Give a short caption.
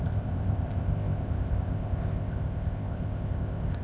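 A steady low background rumble, with a few faint clicks of metal tweezers picking at the plastic end cap and axle of a Roomba rubber extractor roller.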